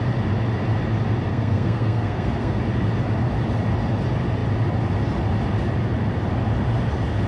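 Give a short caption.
Electric train running at a station platform, a steady loud rumble.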